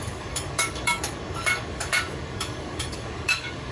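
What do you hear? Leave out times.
A metal spoon and a glass dish clinking as snow peas are scraped out into a stainless steel stockpot: about a dozen sharp, irregular clinks with a short ring.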